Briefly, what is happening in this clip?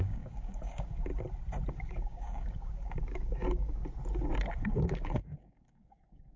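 Water sloshing and gurgling around a swimmer's camera, with many small knocks and a constant low rumble.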